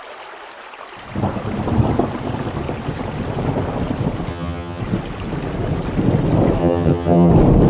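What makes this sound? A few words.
thunderstorm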